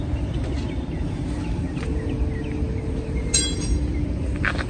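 Steady low rumble of vehicles in a parking lot, with faint bird chirps, a short sharp beep about three and a half seconds in and a brief squeak a second later.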